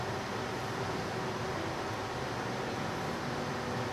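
Steady room noise: a continuous even hiss with a faint hum, of the kind an air conditioner or fan makes, with no distinct events.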